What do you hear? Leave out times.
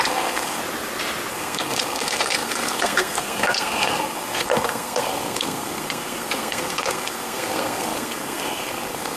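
Irregular sharp clicks and light plastic rattles of hand work in an engine bay, as hoses and plastic connectors are pulled off the top of the engine.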